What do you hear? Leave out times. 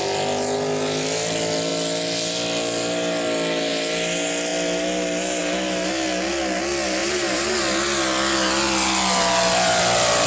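Modified pulling pickup trucks making full-throttle pulls one after another, each engine held at high revs, its pitch wavering.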